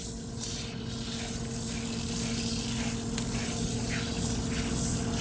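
Steady hum of a recirculating dog-bath pump with water hissing through the system, and the scratchy rub of a slicker brush stroking through a wet, soapy double coat.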